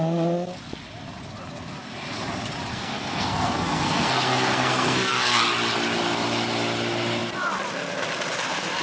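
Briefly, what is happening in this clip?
Rally cars, including Mitsubishi Lancer Evolutions, passing at speed on a dirt stage, their engines revving up and down as the drivers lift and shift. The sound breaks off and restarts a few times as one car gives way to the next.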